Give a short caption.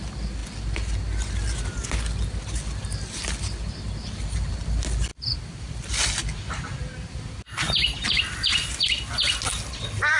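Leaves and stems rustling and snapping as leafy greens are picked by hand, with birds chirping around.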